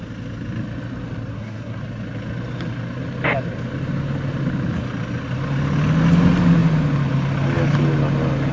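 4x4 pickup engine running at low revs as it crawls over a rutted dirt track, growing louder from about five and a half seconds in with a brief rise in revs. There is one short, sharp sound near the middle.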